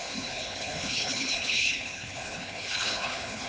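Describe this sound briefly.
Belt grinder running as a steel knife blade is pressed against the abrasive belt, a continuous hissing grind over the motor's steady hum.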